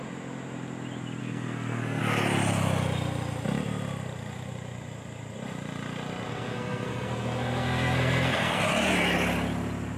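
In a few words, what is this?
road traffic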